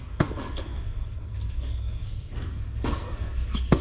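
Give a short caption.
Doubles tennis rally on an indoor hard court: several sharp pops of racquets striking the ball and the ball bouncing, echoing in the hall, with short high squeaks of sneakers on the court surface.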